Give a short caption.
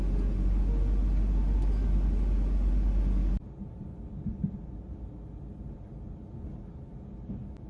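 Small lorry's engine running, heard from inside the cab.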